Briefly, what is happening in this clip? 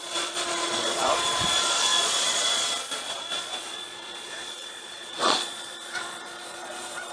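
Electric ducted-fan motor of a radio-controlled Hobby King Sky Sword model jet flying past at a distance.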